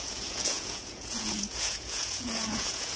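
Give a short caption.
Clear plastic packaging bag crinkling as it is handled and opened, in irregular rustles.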